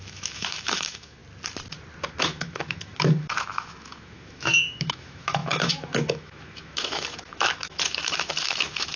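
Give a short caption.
Clear plastic zip-lock bags crinkling in the hands as they are filled with dried herbs and hamster snacks, in many short rustles and crinkles.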